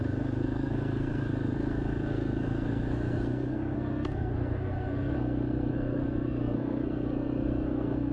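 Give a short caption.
Single-cylinder four-stroke engine of a 2023 Yamaha XT250 dirt bike running at low revs.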